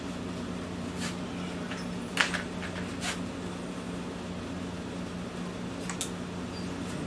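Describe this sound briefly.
Steady hum of a wall air conditioner, with a few faint metallic clicks as an Allen key is tried on the propeller bolts at the nose of a gas-powered RC airplane.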